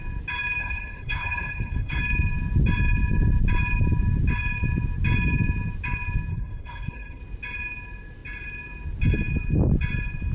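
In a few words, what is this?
bell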